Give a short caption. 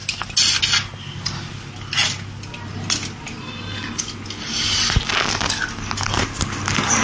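Two people eating rice and curry by hand: close chewing with scattered crunches and light clicks of food and fingers against steel plates.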